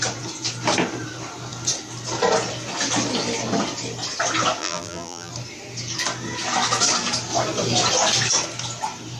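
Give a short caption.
Laptop keyboard typing: irregular keystroke clicks with pauses between them, over a steady low hum.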